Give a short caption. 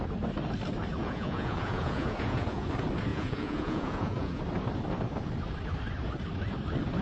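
Motorcycle riding at speed with heavy wind noise rushing over the microphone and the engine running underneath, steady throughout.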